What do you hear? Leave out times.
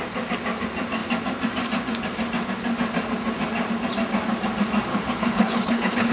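Steam locomotive 6024, a GWR King class four-cylinder 4-6-0, working a train toward the station.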